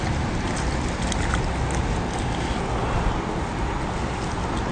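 Steady low outdoor rumble with a few faint light ticks.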